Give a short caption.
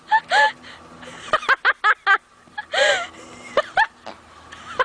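Domestic fowl squawking and cackling in quick runs of short calls, the alarm calls of a bird being chased, with a few louder, harsher squawks later on.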